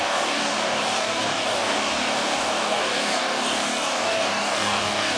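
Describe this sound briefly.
Woodsman 337-FC 24-inch wood chipper running steadily and loud as whole trees are fed into it and chipped.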